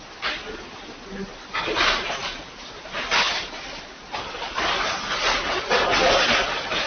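Indistinct, muffled talking in which no words can be made out, coming in short irregular breathy bursts that grow busier in the second half.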